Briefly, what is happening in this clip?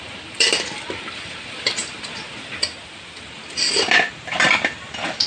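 A metal slotted spatula clinks and scrapes irregularly against a metal karai and a plate as fritters are lifted out of frying oil.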